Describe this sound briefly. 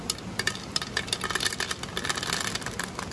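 Dry ring cereal poured from a plastic bag into a metal camping pan.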